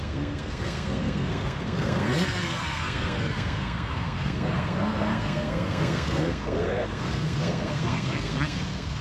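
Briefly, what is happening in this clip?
Several dirt bike engines revving hard and repeatedly, their pitch rising and falling and overlapping, as riders fight for traction climbing a steep, rutted dirt hill.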